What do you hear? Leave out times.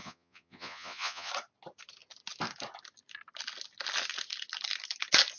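Trading-card pack wrapper being torn open and crinkled by hand, with irregular crackling and rustling, alongside the cardboard mini box being handled.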